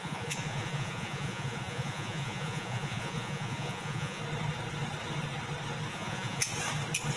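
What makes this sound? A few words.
spatula stirring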